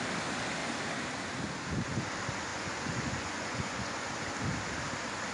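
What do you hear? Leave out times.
Rushing water of a travertine cascade on the Krka river.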